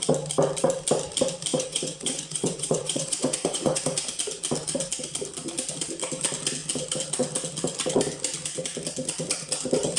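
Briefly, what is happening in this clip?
A wire whisk beating a thin flour-and-yeast batter in a glass bowl.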